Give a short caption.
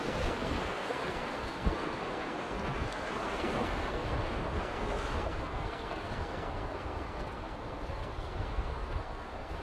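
Whitewater of a Class II river rapid rushing and splashing around a kayak.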